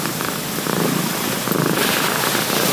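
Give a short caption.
Tabby-and-white domestic cat purring softly and steadily.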